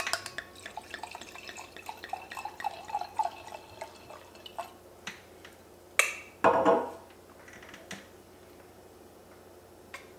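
White wine glugging and splashing from a glass bottle into a stemmed wine glass for a few seconds. About halfway through comes a sharp clink, then a brief louder sound.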